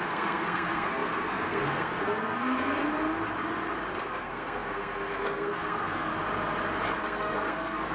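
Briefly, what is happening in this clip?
Mitsubishi Fuso Rosa minibus running, heard from inside the cabin.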